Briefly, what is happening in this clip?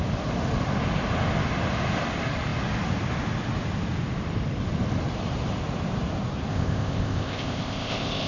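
Ocean surf breaking and washing up the beach, mixed with wind buffeting the microphone.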